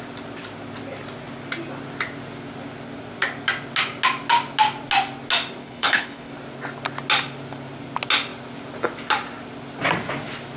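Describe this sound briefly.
Sharp knocks on an upturned tin can of condensed tomato soup held over a stainless steel pot, struck to loosen the soup.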